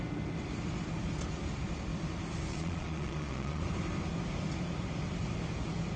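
Steady engine and road noise of a vehicle being driven along a street, an even rumble without sudden events.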